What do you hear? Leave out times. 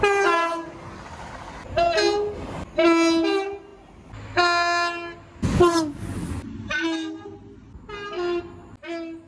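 British Rail Class 185 diesel multiple unit's two-tone horn sounded over and over: short blasts that switch between a higher and a lower note, cut together back to back with abrupt breaks between them.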